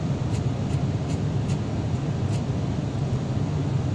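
Steady in-flight noise of an Airbus airliner descending on approach: engines and airflow running evenly, with a few faint ticks in the first three seconds.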